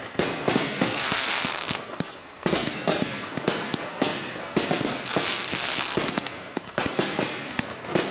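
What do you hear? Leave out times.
A 100-shot firework cake firing: a few sharp single reports first.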